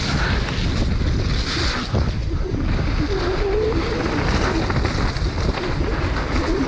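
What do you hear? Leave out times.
Wind rushing over the camera microphone of a mountain bike descending at speed, with the steady rumble and crackle of the tyres on a loose, dusty dirt trail.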